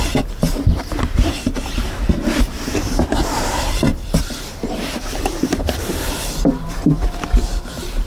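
Scattered light knocks, clicks and rubbing of hands-on food preparation, with a few sharper knocks in the second half.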